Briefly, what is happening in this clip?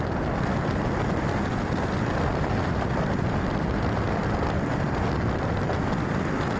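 Steady wind rush over the onboard action camera's microphone as the Firstar 2000 V2 FPV glider flies, a constant noise with no clear motor pitch.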